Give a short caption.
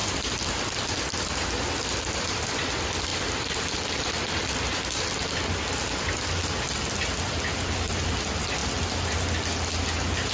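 Heavy rain pouring down steadily, a dense even hiss with many separate drops striking nearby surfaces.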